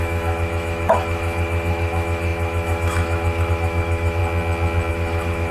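Steady electrical mains hum, with a single light knock about half a second in and a fainter tick a couple of seconds later.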